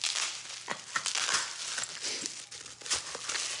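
Plastic packaging wrapper crinkling and rustling in the hands as it is pulled open, in irregular crackles that are loudest about one to one and a half seconds in.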